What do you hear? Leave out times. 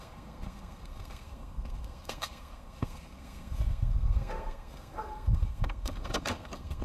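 Camera handling and walking noise.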